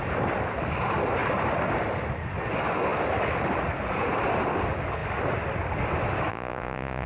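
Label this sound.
lake waves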